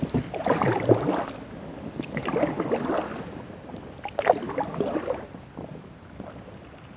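Kayak paddles dipping and splashing in calm river water, a stroke about every two seconds, three times, then fading to faint water sounds near the end.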